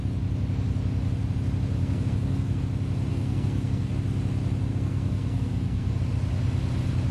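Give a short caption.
Light aircraft's engines and propellers droning steadily, heard from inside the cabin, with a low pulsing hum.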